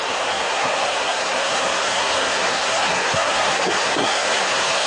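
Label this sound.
ocean surf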